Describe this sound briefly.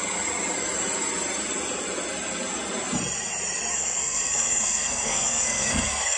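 Homemade compressed-air propane torch burning.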